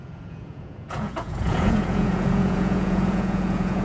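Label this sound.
skid-steer loader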